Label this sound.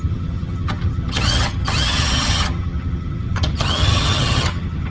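impact wrench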